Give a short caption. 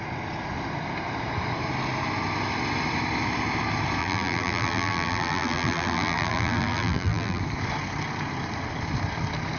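Semi-truck's diesel engine running at low speed while the tractor-trailer maneuvers backward in an alley-dock exercise.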